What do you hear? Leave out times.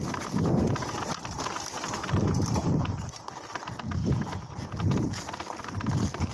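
Mountain bike rattling and knocking as it is ridden fast over a bumpy dirt trail, with wind buffeting the microphone.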